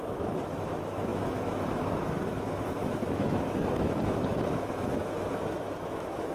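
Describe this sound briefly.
Motorcycle engine running steadily at road speed, mixed with wind rush.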